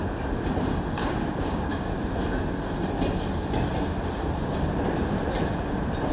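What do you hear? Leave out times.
Norfolk Southern freight train of covered hoppers and gondolas rolling past on the rails.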